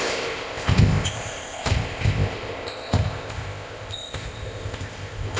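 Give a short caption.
Basketball play on an indoor court: the ball bouncing and thudding on the floor at irregular intervals, with short high squeaks like sneakers on the hardwood, echoing in the hall.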